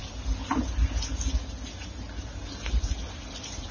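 Garden hose spray nozzle watering freshly dug soil: a steady hiss of several water jets landing on the earth, with a few faint ticks.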